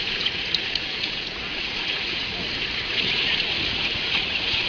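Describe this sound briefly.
Sea water lapping and trickling around a kayak close to the microphone: a steady hiss with faint small splashes.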